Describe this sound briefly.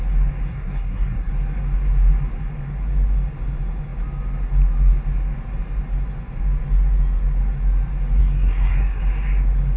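Steady low rumble of a car driving at highway speed: road and wind noise.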